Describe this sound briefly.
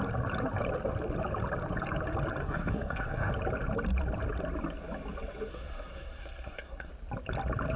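Underwater breathing of a scuba diver through a regulator: a short high hiss on each inhale.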